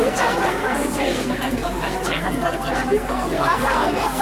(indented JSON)
{
  "title": "L'Hocaille, Ottignies-Louvain-la-Neuve, Belgique - St-Jean-Baptist walk",
  "date": "2016-03-18 12:30:00",
  "description": "750 students of the St-Jean Baptist college went to see the film called \"Tomorrow\", about sustainable development. They walk back by feet, from Louvain-La-Neuve to Wavre (8 km). I follow them during a short time.",
  "latitude": "50.67",
  "longitude": "4.61",
  "altitude": "121",
  "timezone": "Europe/Brussels"
}